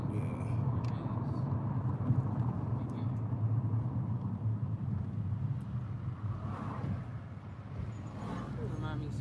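Car cabin noise while driving: a steady low drone of engine and tyres on the road, heard from inside the moving car.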